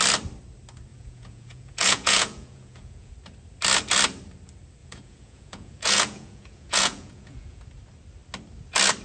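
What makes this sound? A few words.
impact wrench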